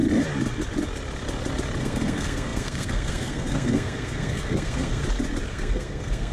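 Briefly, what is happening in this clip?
Enduro dirt bike engine under way on a rough trail, revving up and easing off again and again.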